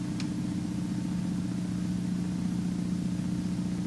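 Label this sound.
room tone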